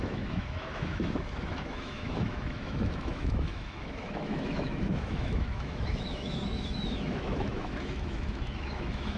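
Wind buffeting the microphone on an open boat at sea, with the sea washing against the hull and a few sharp knocks.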